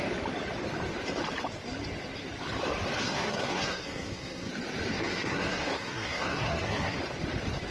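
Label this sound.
waves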